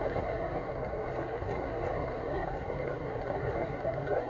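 Vehicle engine idling steadily. Near the very end a loud, steady one-tone beep cuts in over it and drowns everything else out.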